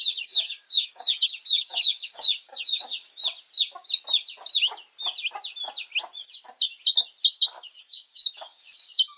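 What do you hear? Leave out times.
A wet baby chicken peeping.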